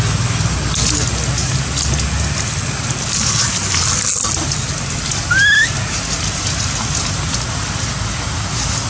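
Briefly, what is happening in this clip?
Steady low rumble with scattered crackles and rustles of dry leaves and twigs, and a few brief, rising high squeaks.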